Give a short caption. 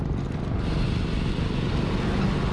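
Wind buffeting an action camera's microphone while cycling: a steady, loud rumble.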